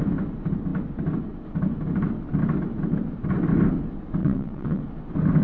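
Distant aerial fireworks shells bursting in a quick, irregular string of low booms that run together into a continuous rumble.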